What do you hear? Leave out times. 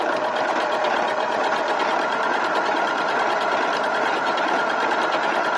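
Janome DC4030 sewing machine running at a steady speed, sewing an overcast stitch along a fabric edge.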